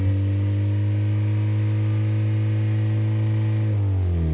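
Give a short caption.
Exhaust note of a 2010 Honda Fit Sport's 1.5-litre four-cylinder through a 2.5-inch stainless cat-back with a glasspack resonator and an N1-style muffler with its silencer removed.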